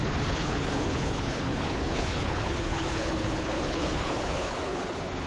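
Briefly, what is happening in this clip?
Motorboat underway: a steady engine drone under a continuous rush of wind and water.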